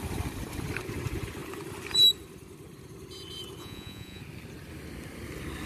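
A Pleasure scooter's small engine runs with a low rumble as it rides up and stops, with a short, sharp, loud sound a little over one and a half seconds in, after which it is quieter. Near the end another motorbike passing on the road grows louder.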